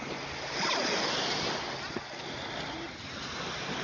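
Small lake waves washing in over a sandy, pebbly shoreline, with a louder surge of water about a second in that then eases off.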